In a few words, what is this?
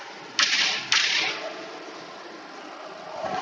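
chalk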